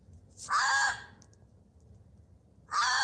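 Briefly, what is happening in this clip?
Recorded gray fox vocalization.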